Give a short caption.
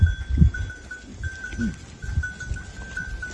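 A herd of long-haired goats grazing, with goat calls and the sounds of the animals moving about.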